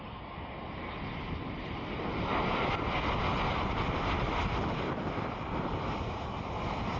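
Jet engines of a low-flying Boeing 787 airliner on final approach with its landing gear down, growing louder over the first two to three seconds as it comes closer, then a steady loud rush of jet noise as it passes.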